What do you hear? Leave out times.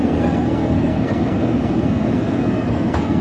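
Diesel engine of a Sakai SV512D single-drum road roller running steadily close by, a constant low rumble.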